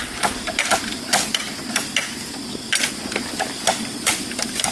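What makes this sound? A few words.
bamboo chopping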